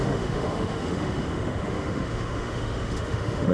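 Motorcycle engine running steadily at low road speed, with a continuous rush of wind and road noise.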